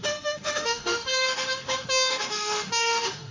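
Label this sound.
melody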